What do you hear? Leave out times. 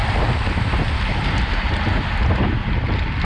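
Wind rushing and buffeting over a bicycle-mounted action camera's microphone as a road bike races at speed, with a steady low rumble from the tyres and road.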